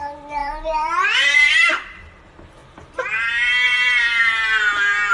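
A domestic cat giving two long, drawn-out meows: the first rises in pitch near its end, and after a short pause the second is held at a steady pitch for about three seconds.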